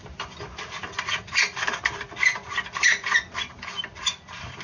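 An old Rayo Pony No. 21 tin lantern being handled: a run of irregular small metallic clicks, taps and squeaks from its sheet-metal parts, several a second.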